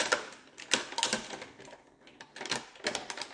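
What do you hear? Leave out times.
Packaging of a diecast toy car crackling and clicking in irregular clusters as the car is worked free of its pack by hand.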